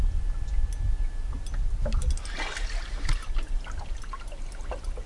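Water splashing and sloshing at a small boat, loudest about two and a half seconds in, with scattered sharp clicks over a steady low rumble.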